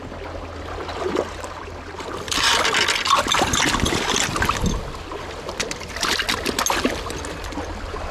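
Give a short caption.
Small waves washing up and draining back over a gravel beach.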